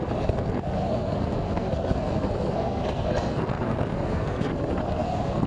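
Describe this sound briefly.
Steady rush of air over the microphone of a camera riding on an RC sailplane in flight.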